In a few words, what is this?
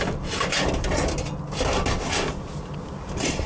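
hand tools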